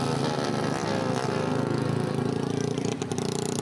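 Small motorcycle engines running at low revs, their pitch falling over the first two seconds and then holding steady. A few sharp clicks sound about three seconds in.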